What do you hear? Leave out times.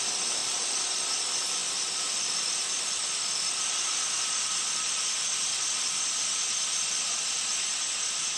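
Steady outdoor insect chorus, a continuous high-pitched shrill buzz that holds level throughout.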